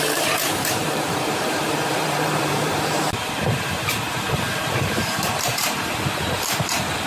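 Wooden moulding strips knocking against each other and the machine table as they are handled: a few sharp clacks in small groups of two or three, over steady workshop noise.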